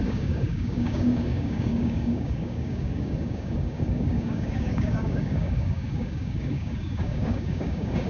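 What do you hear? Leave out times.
Moving passenger train heard from its open doorway: steady rumble of wheels on the track.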